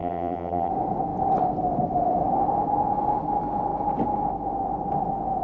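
One long held note from the film's soundtrack, a single pure tone that swells slightly in the middle, over the hiss and crackle of old film audio.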